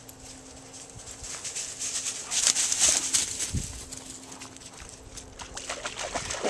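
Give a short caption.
Rhodesian Ridgeback dog running and splashing through shallow river water.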